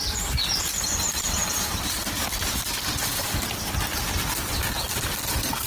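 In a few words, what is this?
horse hooves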